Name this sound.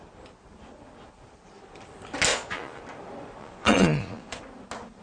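chalk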